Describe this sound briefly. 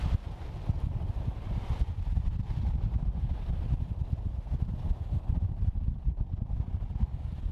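Wind buffeting the microphone on open water.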